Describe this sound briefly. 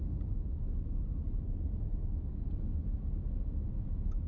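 Road and engine noise inside a van's cabin at motorway speed.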